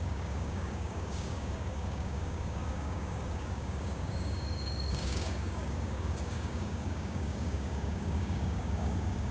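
City bus in motion, heard from inside the cabin: a steady low engine and road rumble, with two short air hisses, one about a second in and one about four and a half seconds in.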